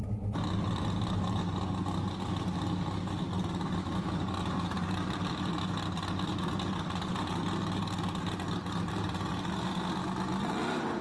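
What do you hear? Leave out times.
Modified V8 engines of pro street muscle cars, loud, running and revving as the cars drive past. The sound changes abruptly several times as one car's engine gives way to the next.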